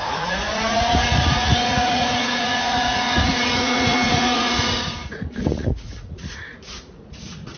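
Red handheld cordless vacuum cleaner switched on, its motor rising in pitch to a steady whine, running about five seconds, then switched off.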